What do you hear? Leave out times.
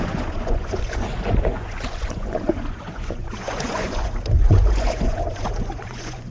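Wind buffeting the camera microphone, with water splashing and sloshing along a moving kayak's hull.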